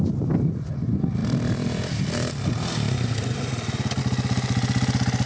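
Enduro dirt bike engine running as the bike rides along and passes close by, its note settling about halfway through into a steady, evenly pulsing beat at held throttle.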